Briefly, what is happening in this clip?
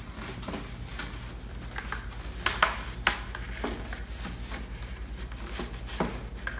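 Entlebucher puppies moving about: faint, scattered taps and scrapes of small paws and claws.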